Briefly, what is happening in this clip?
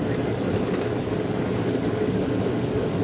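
Steady background hum with a faint steady tone.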